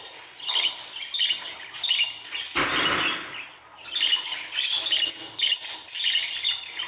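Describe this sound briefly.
Budgerigars chattering: quick runs of short, high chirps and squawks with brief pauses between bursts.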